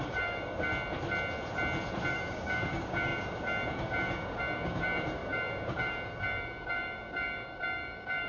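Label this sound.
railroad crossing bell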